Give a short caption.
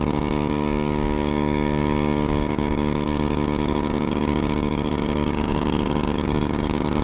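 Honda Ruckus scooter's 49cc four-stroke single-cylinder engine running at a steady cruising speed, with wind rushing over the microphone.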